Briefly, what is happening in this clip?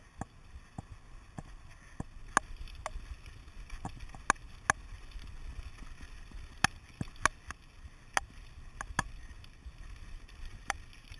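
Mountain bike running fast down a gravel and stone track, with a steady low wind rumble on the microphone.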